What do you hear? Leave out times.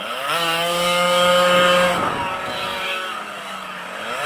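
Small two-stroke pocket bike (minimoto) engine under hard riding. The revs climb and hold high in four surges, falling away between them as the throttle is closed.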